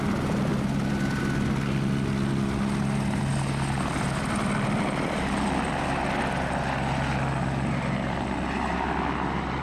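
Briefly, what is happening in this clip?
Airbus H125 helicopter running close by as it hovers and lifts off: a steady turbine-and-rotor drone with a fast low rotor beat.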